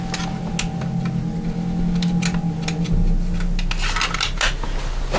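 Scattered clicks and crackles of broken wood and plaster debris being disturbed on a floor, over a steady low hum, with a deeper hum joining about two and a half seconds in.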